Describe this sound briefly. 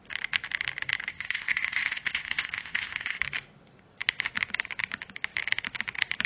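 Typing on an MKC75, a 75% custom mechanical keyboard with an aluminium case and a polycarbonate plate. Keystrokes clatter fast and continuously.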